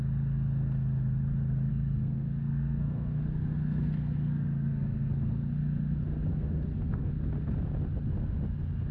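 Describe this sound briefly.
ATV engine running steadily under way.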